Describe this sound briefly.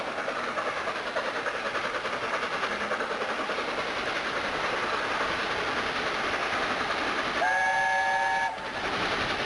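Steam-hauled main-line train running with a steady rushing noise.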